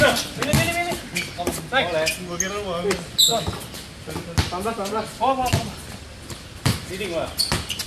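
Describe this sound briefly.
A basketball bouncing repeatedly on a hard outdoor court during live play: sharp, irregularly spaced bounces as players dribble and pass, with shouting voices between them.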